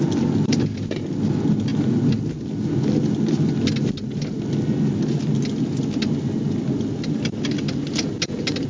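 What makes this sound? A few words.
car engine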